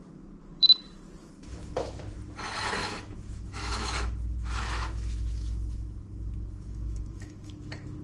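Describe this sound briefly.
Knife and fork clinking and scraping on a ceramic plate as a mushroom omelette is cut, in scattered separate clicks.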